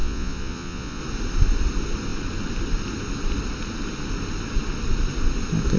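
Steady hiss with a low rumble underneath: background noise from a recording microphone, with no speech.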